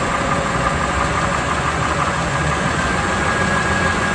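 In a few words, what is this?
car engine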